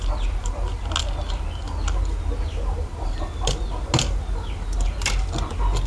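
Small sharp clicks and taps of a precision screwdriver and tiny screws on a phone's frame and a plastic parts tray, the loudest a little over three and a half seconds in, over a steady low hum, with birds chirping in the background.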